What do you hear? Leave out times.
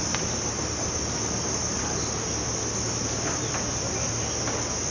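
A steady, high-pitched chorus of insects, held at one pitch throughout over a faint background hiss.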